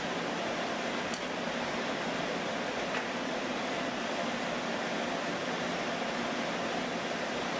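Steady fan and air-conditioning hum, with two faint metallic clicks as the steel top lid of the rack server is released and lifted off.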